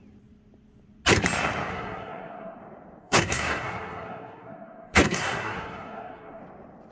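Three shots from a side-charging AR-15 rifle, about two seconds apart. Each crack is followed by a long echo that dies away over a couple of seconds.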